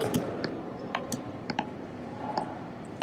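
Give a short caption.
Sharp clicks of a computer mouse and keyboard, about ten of them at uneven spacing, against near silence.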